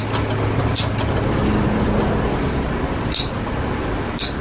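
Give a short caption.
Small bonsai scissors snipping the shoots of a sekka hinoki cypress.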